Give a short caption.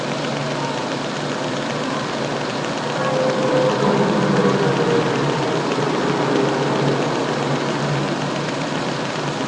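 Steady background noise.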